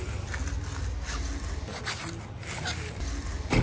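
Folding chair being handled and unfolded: light rattling, scraping and clicks of its frame, with one sharp louder click near the end.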